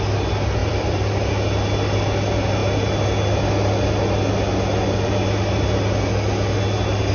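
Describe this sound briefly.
C-130J's four turboprop engines and propellers heard from inside the flight deck.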